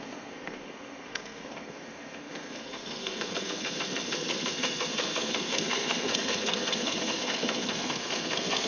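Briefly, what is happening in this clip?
Jones 104 electric sewing machine stitching through heavy woven webbing.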